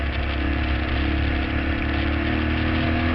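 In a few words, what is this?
motorcycle engine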